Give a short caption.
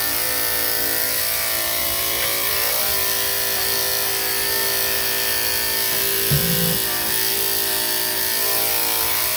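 Electric dog clippers with a #5 blade running steadily, clipping the dog's coat, with a few faint knocks.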